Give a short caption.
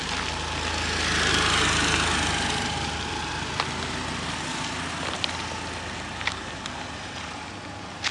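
A motor vehicle passes along the road.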